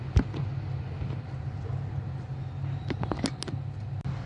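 A steady low hum, with one sharp knock about half a second in and a few light ringing metal clinks a little after three seconds, as a stainless-steel pot lid is handled.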